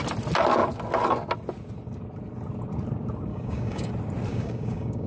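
Metal chain and frame of a fishing net clattering and clinking as the net is pulled over the boat's side, loudest about a second in, then fading. A steady low hum of the boat's engine runs underneath.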